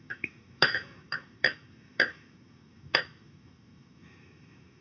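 A handful of faint, sharp clicks on a hard countertop as hands roll play dough into long snakes, about seven in the first three seconds, then they stop.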